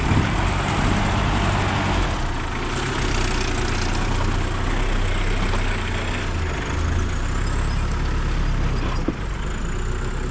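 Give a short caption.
Jeep Cherokee's engine running steadily under load while crawling over off-road ground.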